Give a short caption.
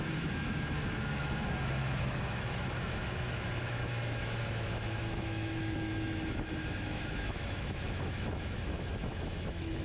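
1967 Evinrude Fastwin 18 hp two-cylinder two-stroke outboard running steadily under way at speed, with wind noise on the microphone.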